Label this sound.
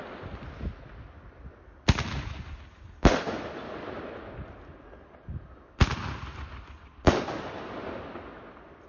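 fireworks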